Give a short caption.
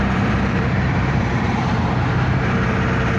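Air-cooled Deutz F4L912 four-cylinder diesel of an Otokar M-2000 minibus running loud while the bus drives, heard from inside the cabin, its pitch shifting up and down with speed and gear changes.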